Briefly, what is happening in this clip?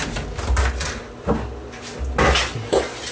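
Hollow knocks and clunks of a large plastic water jug being picked up and handled.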